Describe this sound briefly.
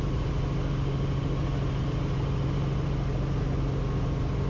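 Helicopter engine and rotor running steadily in flight, loud and constant, with a strong low hum.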